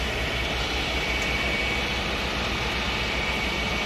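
Diesel engine of a box truck running steadily with a deep, evenly pulsing rumble and a thin steady whine.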